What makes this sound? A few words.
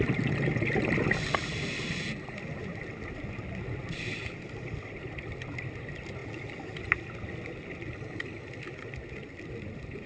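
scuba bubbles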